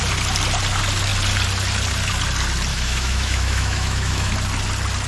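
Steady rushing of flowing water, an even hiss with a constant low rumble underneath.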